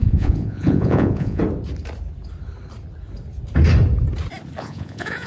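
Goats bleating.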